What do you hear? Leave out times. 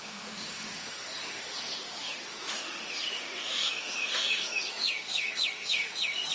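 Small birds chirping and twittering over a steady background hiss.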